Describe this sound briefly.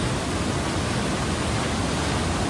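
Flood-swollen mountain river running high through whitewater rapids over rocks: a steady, loud rush of water.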